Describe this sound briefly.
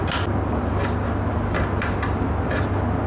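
Kitchen knife slicing cabbage on a wooden cutting board.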